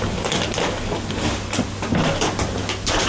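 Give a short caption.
Plastic chip bag crinkling and rustling as it is handled, a quick, irregular run of crackles and clicks, over a faint steady low hum.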